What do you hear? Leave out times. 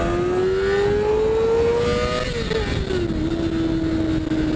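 2008 Kawasaki Ninja ZX6R inline-four sport-bike engine pulling hard in a race start.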